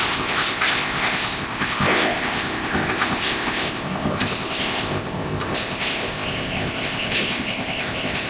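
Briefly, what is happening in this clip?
Automatic pouch packing machine running: a steady mechanical clatter with a regular beat of strokes over a constant hum.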